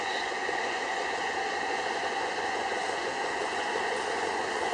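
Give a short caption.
Diesel locomotive of a passenger train set running steadily as the train reverses slowly out of the station, growing louder as it comes closer.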